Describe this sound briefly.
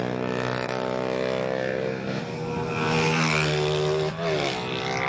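Motorcycle engines running at held revs.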